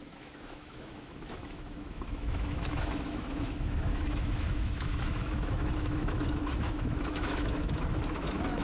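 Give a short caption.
Mountain bike running fast down a rough, dry dirt trail: the tyres and the bike clatter constantly over braking bumps, with rushing noise and a steady hum.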